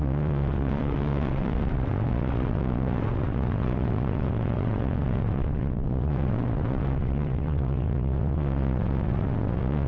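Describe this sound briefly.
Off-road vehicle's engine revving up and down repeatedly under load as it drives over sand dunes, heard loud from inside the cabin.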